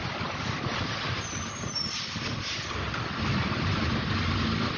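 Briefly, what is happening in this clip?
City bus in motion heard from inside the cabin: continuous engine and road noise on wet streets.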